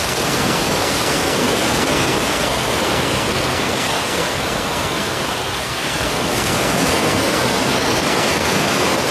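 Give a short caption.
Small ocean waves breaking and washing up a beach.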